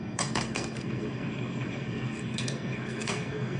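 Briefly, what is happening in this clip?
Kitchen knife chopping on a cutting board.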